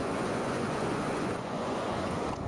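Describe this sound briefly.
Water rushing and splashing into concrete trout-farm raceways.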